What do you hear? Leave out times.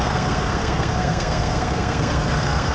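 A motor vehicle engine running steadily at idle, a low even rumble.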